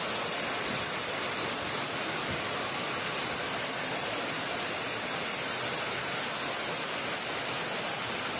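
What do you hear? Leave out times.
Waterfall swollen with seasonal water, a loud, steady rush of falling water.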